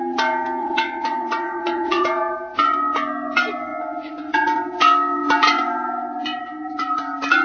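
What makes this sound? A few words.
temple bell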